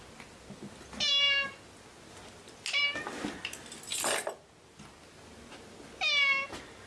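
Orange tabby house cat meowing three times, short calls about half a second each: one at the start, one about a second in, and one about six seconds in. Between the second and third meows come a few sharp clicks and a brief burst of noise.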